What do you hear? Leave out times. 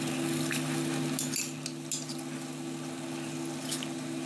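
A glass lid clinking against a stainless steel cooking pot several times as lemongrass is put into the water, over a steady low hum.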